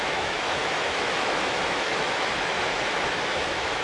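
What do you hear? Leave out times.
Steady rushing of sea and wind, an even hiss with no change in level.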